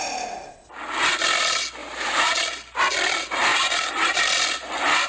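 Giant anteater calls: one pitched cry that falls in pitch, then a run of about five harsh, breathy bursts that stops abruptly.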